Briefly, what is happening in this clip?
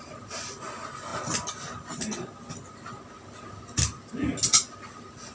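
Scissors snipping through thin cotton fabric: a few sharp blade clicks.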